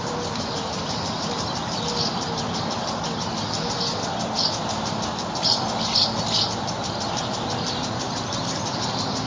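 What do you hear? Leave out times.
Swallows and house martins giving short high twittering chirps, in scattered clusters, over a steady background hum and hiss of distant traffic.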